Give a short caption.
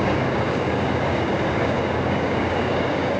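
Two diesel locomotives hauling an empty iron ore train, their engines running with a steady low drone as they come on and pass.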